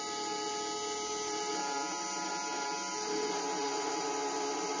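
Roland MDX-15 desktop engraving/milling machine running: the spindle motor turns the engraving bit while the Z axis drives the head slowly down. A steady mechanical whine and whir, its tone shifting slightly about two and a half seconds in.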